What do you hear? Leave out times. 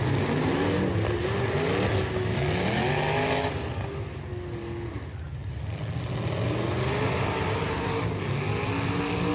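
Several demolition derby cars' engines revving hard, pitch rising and falling over and over as the cars push and ram one another.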